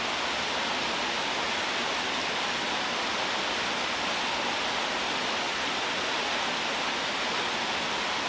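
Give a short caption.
Replica Trevi Fountain running: water spilling over the rockwork cascades into the basin and small jets splashing, a steady even splashing with no pauses.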